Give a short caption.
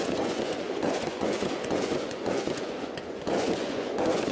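Consumer aerial fireworks going off in quick succession.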